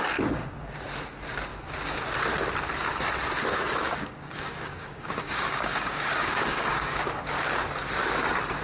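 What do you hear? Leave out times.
Clear plastic trash bags rustling and crinkling as hands dig through and shift them, in loose bursts.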